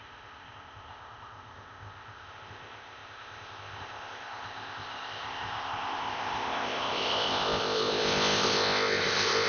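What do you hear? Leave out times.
A train approaching and passing at speed.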